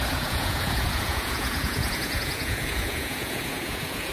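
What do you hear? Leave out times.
Small waterfall splashing over mossy rocks.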